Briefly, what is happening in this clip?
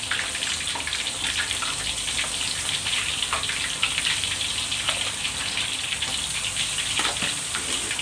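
Hot oil in a wok sizzling steadily with dense fine crackling as battered catfish and drizzled batter deep-fry, the batter crisping into crunchy bits.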